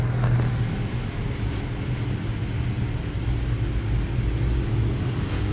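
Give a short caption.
Steady low rumble of a gondola lift cabin riding along its cable, heard from inside the cabin, with a few brief clicks.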